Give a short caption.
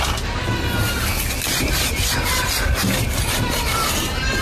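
Microfiber towel rubbing and scuffing over a car seat's metal frame and recliner mechanism, in irregular strokes.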